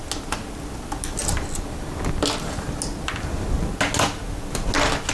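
Scattered small clicks and taps from an iPhone 8 logic board being lifted out of its housing and handled, a few sharper clicks in the second half.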